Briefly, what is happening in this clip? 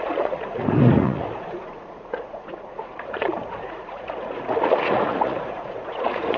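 Hippos in water: gurgling, sloshing water that swells and fades in waves.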